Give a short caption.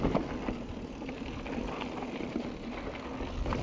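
Mountain bike descending a dirt downhill trail, heard from the bike: tyres rolling and skidding over the ground with constant rattles and knocks from the bike.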